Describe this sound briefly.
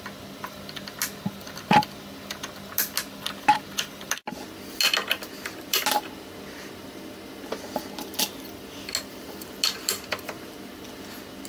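Irregular light clicks and taps of small screws and a hex key being handled and turned against the metal bracket of an electric scooter's rear suspension mount.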